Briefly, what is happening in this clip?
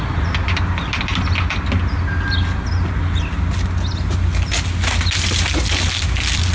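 Mentos-and-Fanta soda geyser: a 2-litre bottle of Fanta fizzing as it spouts foam.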